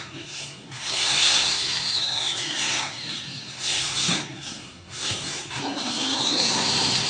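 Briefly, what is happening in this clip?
Cordless drill driving screws through a steel hydraulic bed-lift bracket into plywood, running in several short bursts.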